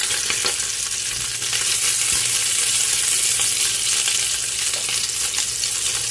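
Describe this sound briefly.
Bacon sizzling as it pan-sears in the nonstick pot of a Ninja Foodi PossibleCooker Pro: a steady high hiss, with a few faint ticks as the strips are turned.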